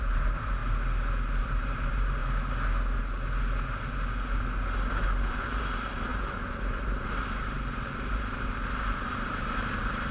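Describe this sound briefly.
A road vehicle driving steadily, its engine and road noise carrying over a heavy low rumble.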